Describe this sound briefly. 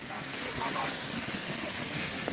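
Hailstones pelting down in a dense, steady clatter of countless small impacts.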